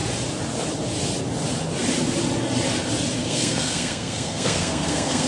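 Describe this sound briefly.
A blackboard duster wiped over a chalkboard in repeated back-and-forth strokes, rubbing off chalk writing.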